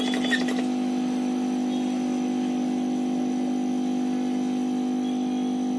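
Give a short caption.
A steady, even hum from a running electric machine, unchanging throughout.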